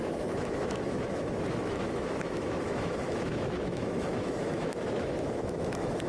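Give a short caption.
2007 Triumph Sprint ST 1050 being ridden: the steady drone of its three-cylinder engine under a constant rush of wind on the microphone.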